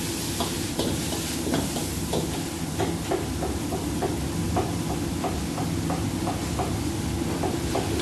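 Wok stir-frying on a gas wok burner: a metal ladle and spatula scrape and clack irregularly against a steel wok over the burner's steady roar and the sizzle of the food.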